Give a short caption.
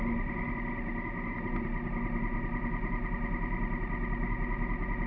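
Honda CRF1000L Africa Twin's parallel-twin engine running steadily as the bike rides along the road.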